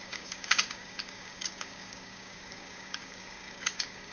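Small, sharp plastic clicks and taps from the shell and inner parts of a Hama USB laser mouse as they are handled and fitted together, at irregular intervals, the loudest about three quarters of a second in.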